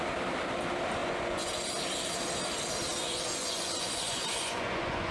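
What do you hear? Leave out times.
Deutsche Bahn ICE 1 (class 401) high-speed train passing close by, with the steady noise of its wheels on the rails.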